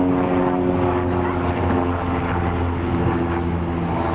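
Helicopter flying overhead: a loud, steady engine and rotor hum whose pitch slowly falls.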